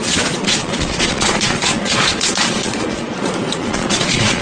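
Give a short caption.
Handling noise as the hot knife and foam board are handled.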